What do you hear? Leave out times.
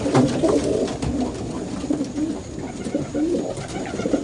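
Several domestic pigeons cooing at once in a small wooden loft, a steady overlapping run of low warbling coos.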